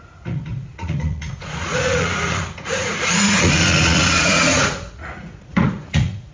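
Power drill driving a long construction screw through a sliding closet door's top track into the wall. It runs in short pulls and then one loud run of about a second and a half that stops abruptly, followed by two sharp clicks.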